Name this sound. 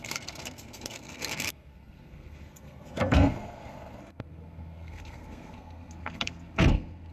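car door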